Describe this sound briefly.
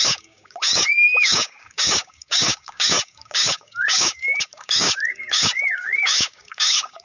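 Frogs calling in a rice paddy.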